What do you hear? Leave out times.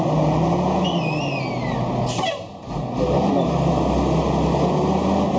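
Old cargo truck's engine working hard under load in deep mud, its pitch rising and falling as the throttle is worked.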